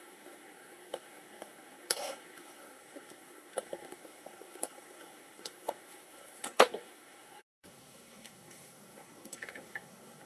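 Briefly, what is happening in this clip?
Scattered light clicks and taps of small circuit boards and parts being handled on a workbench during soldering.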